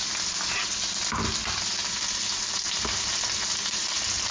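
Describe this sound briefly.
Sliced bell peppers and onions sizzling in a hot frying pan while a spatula stirs them.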